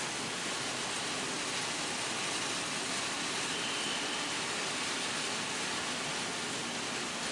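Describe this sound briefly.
Freight train of loaded open coal wagons rolling past, a steady rumble and rattle of wheels on the rails.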